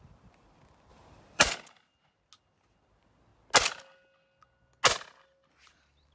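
Three shotgun shots from semi-automatic shotguns: one about one and a half seconds in, a second about two seconds later, and a third just over a second after that.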